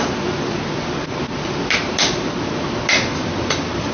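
Crab shell being cracked open by hand: four sharp snaps, the loudest a little over two seconds in.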